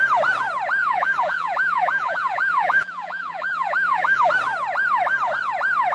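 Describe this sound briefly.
Police car siren on a fast yelp.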